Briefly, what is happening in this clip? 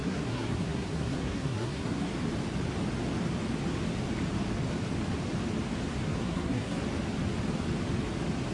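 Steady rush of water from Brooks Falls and the whitewater rapids below it, a deep, even roar that never lets up.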